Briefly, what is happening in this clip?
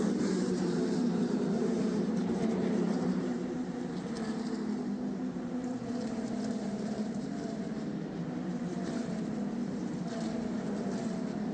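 Single-seater race car engines running on the circuit, their pitch sliding down again and again.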